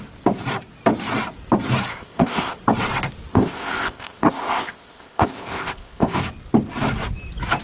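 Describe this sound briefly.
Old bedding being scraped and scooped by hand out of the plastic nesting compartment of an Omlet Eglu chicken coop.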